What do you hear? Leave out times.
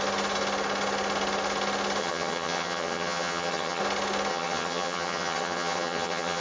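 Cine film projector running: a steady mechanical whirr and hum that never changes.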